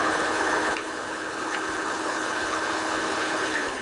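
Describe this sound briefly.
Electric mixer-grinder switched on, grinding poppy seeds and green chillies into a paste.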